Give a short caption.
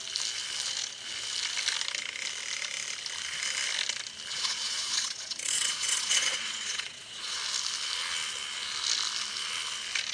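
Handheld milk frother running steadily, its wire whisk spinning in egg yolk beaten with sugar in a glass mug: a steady high whine with uneven rattling.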